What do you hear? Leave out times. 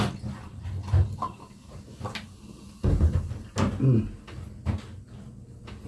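Coca-Cola poured from a plastic bottle into a ceramic mug, with knocks of the cap, bottle and mug on a wooden table.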